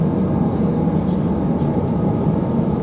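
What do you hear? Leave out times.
Running noise inside the carriage of a c2c Class 357 electric multiple unit at speed: a steady low rumble of wheels on rail, with a faint steady whine and a few light ticks.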